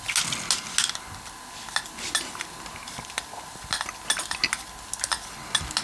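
A small screwdriver turning a tiny screw on a condenser microphone's capsule mount: faint, irregular metallic clicks and ticks.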